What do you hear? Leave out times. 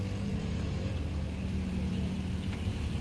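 Street traffic: car and motorcycle engines running by with a steady low hum, over the sizzle of bananas frying in a wok of oil.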